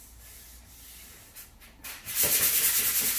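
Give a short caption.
Sanding sponge rubbed over a chalk-painted wooden drawer top, smoothing the dried paint between coats to remove brush marks.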